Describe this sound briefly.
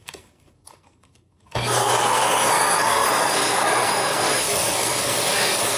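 A few sharp clicks.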